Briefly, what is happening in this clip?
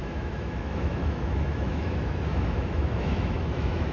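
New York City subway Q train pulling slowly into the station, a steady rumble of wheels on the rails that grows gradually louder as it comes closer.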